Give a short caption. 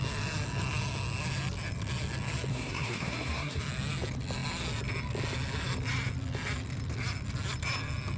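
Brushless electric motor and geared drivetrain of a 1/10-scale Axial RBX10 Ryft RC rock bouncer buzzing steadily as it crawls over rock, with scattered clicks and scrapes from the tyres and chassis on stone.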